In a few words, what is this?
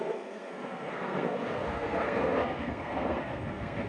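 jet engine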